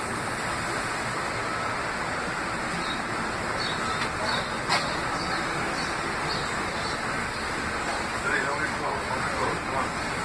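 Steady rushing background noise, with a few faint short chirps from about three and a half seconds in.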